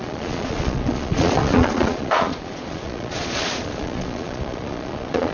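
Rustling and scraping of packaging (plastic bag and cardboard) as a backpack vacuum unit is pulled out of its box, in a few short bursts.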